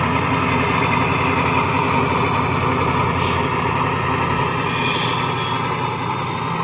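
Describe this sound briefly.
Dapol Class 68 model locomotive's DCC sound decoder playing a JMC Class 68 diesel sound file through an EM2 speaker, bass-heavy: the diesel engine runs as the locomotive moves off.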